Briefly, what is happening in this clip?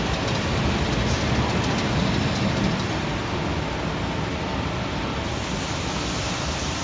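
Steady din of running woodworking press-line machinery.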